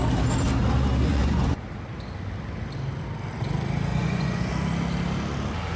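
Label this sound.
vehicle engine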